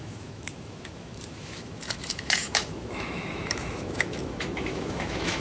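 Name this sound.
alligator clips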